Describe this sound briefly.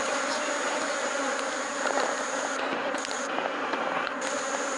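Honeybees buzzing steadily around an opened hive, a dense even hum with a thin high whine above it and a few faint knocks.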